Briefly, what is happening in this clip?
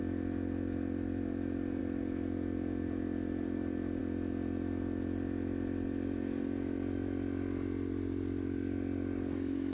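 Yamaha TW200's air-cooled single-cylinder four-stroke engine running while the bike rides along at a steady road speed. The engine note holds an even pitch, with no revving up or down.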